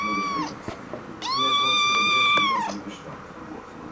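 Young tabby kitten meowing twice in a high voice: a short meow at the start, then a longer one held at a steady pitch from about one and a half seconds in.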